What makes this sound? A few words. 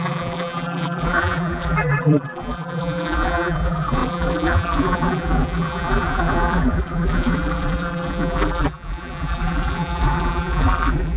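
motorcycle engine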